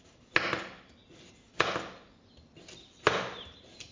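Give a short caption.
Santoku knife slicing a carrot on a wooden cutting board.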